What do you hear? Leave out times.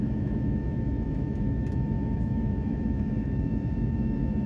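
Airliner cabin noise during the climb after takeoff: a steady, loud rumble of the engines and rushing air.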